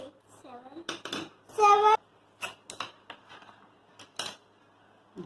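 Pencils clicking and tapping as they are set down and moved on a wooden tabletop, a string of short sharp knocks. A child's voice sounds briefly near the start and loudest about two seconds in.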